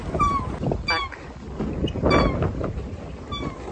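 Pedal boat's pedal-and-paddle-wheel mechanism squeaking with each turn: a short high squeak about once a second, over wind rumbling on the microphone.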